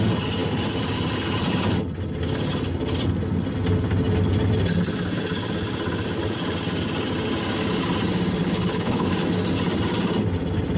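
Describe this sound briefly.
Wood lathe spinning a large wooden blank while a hand-held turning tool cuts it, a steady rough shearing hiss of the cut over the lathe motor's hum. The cutting noise drops out briefly a few times as the tool comes off the wood, leaving the motor running.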